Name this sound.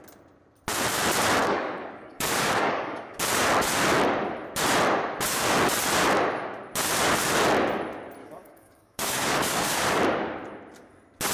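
rifle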